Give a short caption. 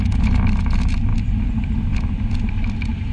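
Side-by-side UTV engine running steadily while driving over a rough dirt trail, with frequent rattles and knocks from the bouncing vehicle.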